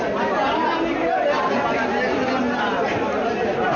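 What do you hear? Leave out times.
Many people talking at once in a crowded market: steady, overlapping chatter with no break.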